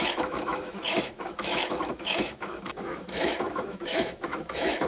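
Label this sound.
cutting machine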